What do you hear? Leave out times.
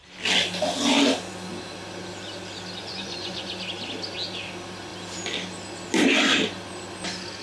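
A metal ladle and a metal bowl clinking against the rim of a large metal pot of simmering pomegranate juice as the foam is skimmed off: a few sharp single clinks.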